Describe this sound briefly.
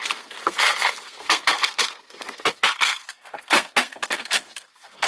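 Demolition of a mobile-home add-on room, sped up in a time-lapse: a rapid, dense clatter of knocks, cracks and rattles as vinyl siding, wall panels and framing are pried and broken off.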